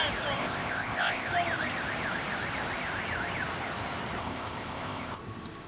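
Police siren in a fast yelp, its pitch swinging up and down about two to three times a second for a few seconds over steady street traffic noise.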